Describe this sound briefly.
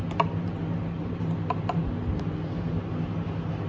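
A steady low hum with a few faint light ticks, while steamed milk is poured quietly from a pitcher into a cup.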